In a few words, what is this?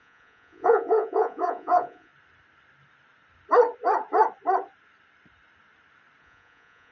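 dog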